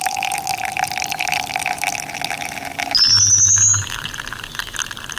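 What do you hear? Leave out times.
Water being poured for pour-over coffee: a steady stream of liquid.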